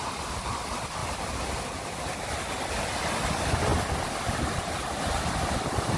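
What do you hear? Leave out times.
Ocean surf breaking and washing up the beach, a steady rushing wash, with wind buffeting the microphone.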